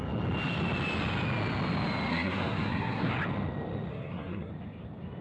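de Havilland Vampire jet fighter flying past: a rushing jet noise with a high whistle that slowly falls in pitch, the whistle fading out after about three seconds and the roar dying away toward the end.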